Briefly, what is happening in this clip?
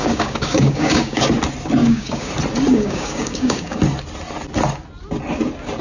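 Cardboard shipping box being opened by hand.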